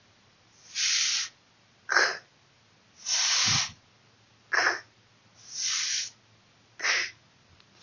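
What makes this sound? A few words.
woman's voice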